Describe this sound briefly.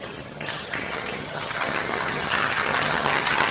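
Audience applauding, growing steadily louder.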